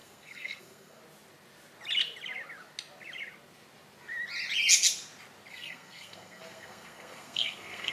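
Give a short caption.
Budgerigars chirping and chattering: many short, sharp calls in quick, irregular succession.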